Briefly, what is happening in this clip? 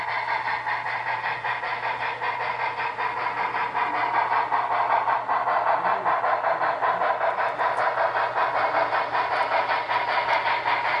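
Model Northern Pacific A-3 4-8-4 steam locomotive and its train of ore hopper cars running along the track.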